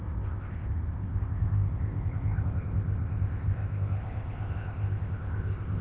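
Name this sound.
engine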